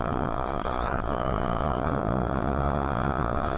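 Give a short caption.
Steady rush of seawater and wind noise on the microphone of a point-of-view camera carried by a surfer on a surfboard riding an ocean wave.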